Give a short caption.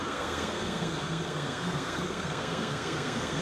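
Steady whir and high whine of small combat robots' motors running in the arena, over loud hall noise.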